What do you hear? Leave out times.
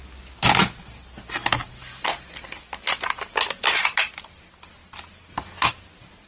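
Scattered light clicks and taps of hard plastic on plastic as a clear photopolymer stamp is handled and tapped onto an ink pad.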